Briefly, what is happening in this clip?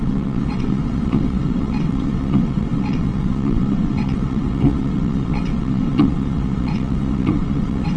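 Steady low hum of an automated visual field test machine running a glaucoma test.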